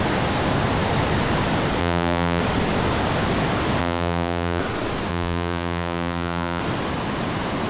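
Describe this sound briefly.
Steady rush of falling and flowing stream water.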